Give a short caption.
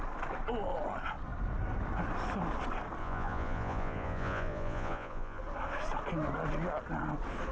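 Riding noise from a Sur-Ron Light Bee X electric dirt bike on a leafy, muddy trail.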